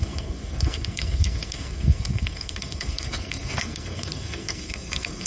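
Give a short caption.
Mustard seeds popping and spluttering in hot oil.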